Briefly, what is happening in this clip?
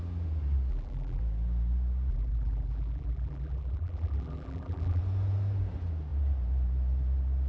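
Car engine running with a deep, steady rumble.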